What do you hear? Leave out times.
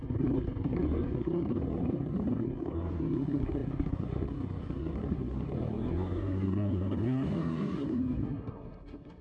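Dirt bike engine being ridden hard, its revs rising and falling constantly with the throttle.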